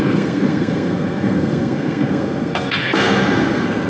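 Pool shot on a Chinese eight-ball table: three sharp clicks in quick succession about three seconds in, the cue tip striking the cue ball and balls knocking together, the last click the loudest, over the steady hum of the hall.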